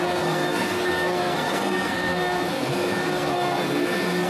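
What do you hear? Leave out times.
A 1988 Oreck XL upright vacuum cleaner running steadily, with a high motor whine over a rushing hiss, as it is pushed back and forth over a rug.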